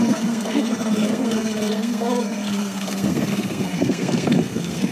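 Small electric kids' dirt bike's motor humming steadily under way. It runs slow on a nearly flat battery. A few knocks and rattles come about four seconds in.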